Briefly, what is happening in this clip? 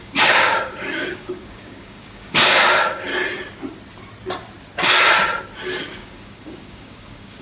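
A man breathing out hard in a sharp, forceful burst with each press of a heavy incline dumbbell set.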